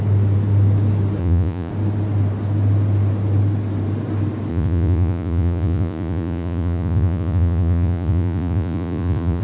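Steady low machine hum with a whirring noise over it, unchanging throughout.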